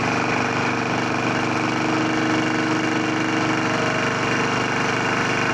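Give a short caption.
Excavator-mounted hydraulic vibro hammer running steadily as it vibrates a steel sheet pile down, with the Hyundai excavator's engine working under load.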